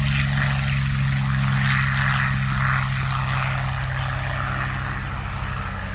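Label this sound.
airplane engine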